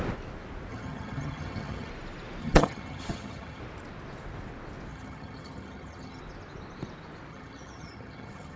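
A single sharp axe blow into a wooden tree stump about two and a half seconds in, with a smaller knock half a second later, over faint outdoor background.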